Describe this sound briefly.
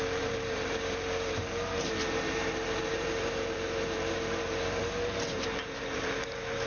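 Concrete pump running steadily under load while it pumps concrete through the boom hose.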